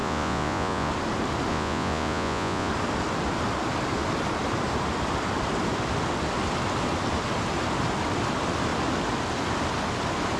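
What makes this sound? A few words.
river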